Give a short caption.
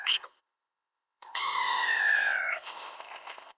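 High, wavering cat-like meows, each sliding down in pitch, in three runs broken by short silences.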